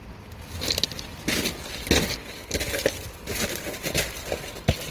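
Footsteps crunching on loose river pebbles, a step about every two-thirds of a second.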